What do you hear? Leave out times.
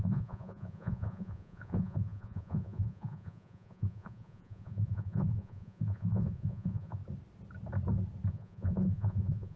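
Small waves slapping and knocking against the hull of a sit-on-top kayak, an irregular run of low thuds and splashes.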